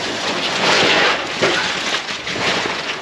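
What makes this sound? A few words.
plastic wrapping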